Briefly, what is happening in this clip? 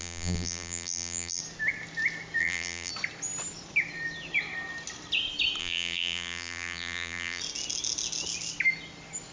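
Nightingale singing: a string of varied phrases made of whistles, clicks and fast rattling trills, with short pauses between them.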